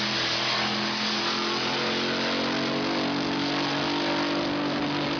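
Racing engine at full throttle, loud and steady. Its note drops as it begins, then climbs slowly.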